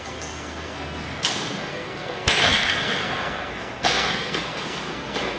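Heavy knocks of steel barbell plates in a gym: four sharp clanks and thuds a second or more apart, the loudest a deep thud about two and a half seconds in, typical of a loaded bar being set down on a lifting platform.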